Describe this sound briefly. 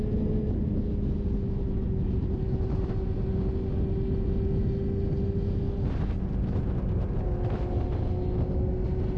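Suzuki GSX-R1000's inline-four engine running at a steady highway cruise, its pitch dipping slightly a few times, under heavy wind and road noise.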